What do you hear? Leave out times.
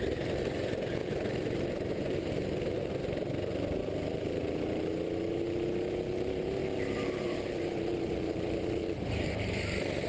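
Racing kart engine heard onboard at full race pace.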